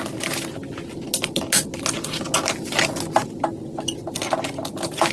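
Clear PVC photocard binder sleeves being handled and fitted onto a ring binder: irregular plastic crinkling and small clicks, with a sharper click about one and a half seconds in and another near the end.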